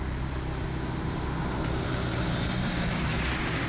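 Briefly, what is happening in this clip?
Steady engine and road noise of a vehicle driving along a highway, with a low hum throughout.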